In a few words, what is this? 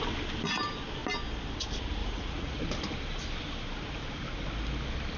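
stream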